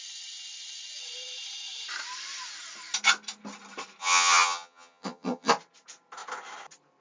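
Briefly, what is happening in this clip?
Sharp clanks and knocks of steel parts being handled.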